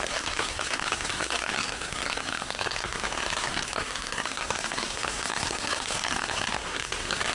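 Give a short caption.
Steady rain falling, a dense patter of drops.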